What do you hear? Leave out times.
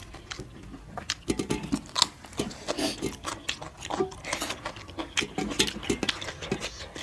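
Close-up eating by hand: wet chewing and mouth smacking on rice and chicken liver curry, with crisp bites of raw cucumber and fingers squishing rice against steel plates, in irregular clicks and crackles.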